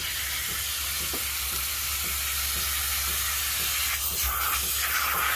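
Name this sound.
steam wand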